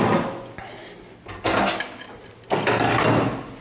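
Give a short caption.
A plastic cutting board and kitchen things being moved and set down on a stainless-steel counter: three rough clattering handling noises, the last the loudest and longest.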